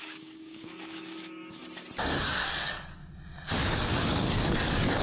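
Handheld electric power-carving tool grinding into cedar, heard sped up: a rough hissing grind in two loud stretches with a brief dip between them, cutting off abruptly near the end.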